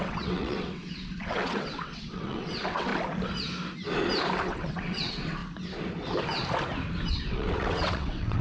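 Legs wading through shallow floodwater, a rushing swish of water with each stride about once a second. Over it come many short, high, falling chirps from animals in the surrounding marsh.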